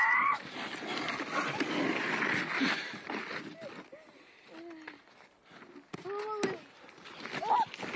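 Wheels of a dog-drawn sled cart rolling fast over a frosty road, a steady rushing noise that fades about halfway through. A high-pitched shout at the very start and a short vocal call near the end.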